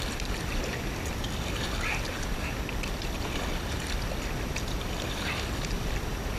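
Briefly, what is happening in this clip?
Double-bladed kayak paddle dipping and pulling through calm water in steady strokes, with faint splashes and drips from the blades over a low steady rumble.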